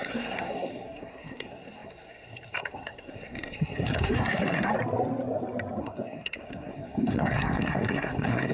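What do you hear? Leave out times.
A scuba diver breathing through a regulator underwater.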